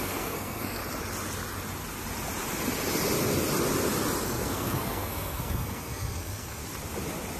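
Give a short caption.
Small sea waves breaking and washing up a pebble beach.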